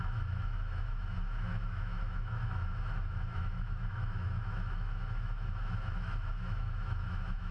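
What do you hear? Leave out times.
The Ikarus C42 microlight's 100 hp Rotax 912 flat-four engine and propeller droning steadily in cruise flight.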